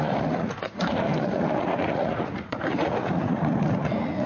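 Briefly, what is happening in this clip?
Skateboard wheels rolling on a plywood halfpipe.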